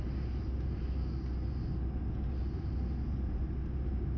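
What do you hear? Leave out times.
Cabin noise of an Airbus A220-100 on the ground: a steady low rumble from its Pratt & Whitney PW1500G geared turbofans running at idle as the aircraft taxis slowly.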